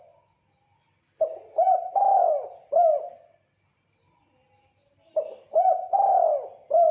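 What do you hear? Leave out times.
Spotted dove (tekukur) cooing.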